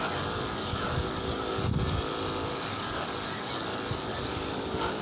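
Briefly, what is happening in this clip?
Andis AGC 2-speed electric dog clipper running steadily with a low, even hum as it cuts through the dog's coat.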